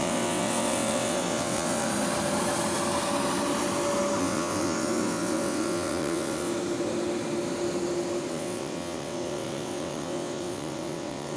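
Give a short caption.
Frecciarossa 1000 (ETR 400) high-speed electric train running slowly past at close range: a steady hum of electrical tones over the rumble of the cars.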